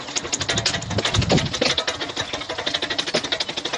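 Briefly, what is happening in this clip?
Rain pattering steadily.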